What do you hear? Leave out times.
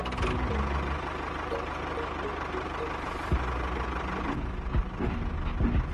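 Small electric motor of a battery toy vehicle running steadily with a whine and a rapid rattling clatter.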